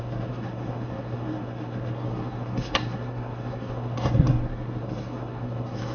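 Paper and crayon handling on a desk over a steady low hum: a sharp click about two and a half seconds in, a soft thump about four seconds in, and paper rustling near the end as drawing sheets are moved.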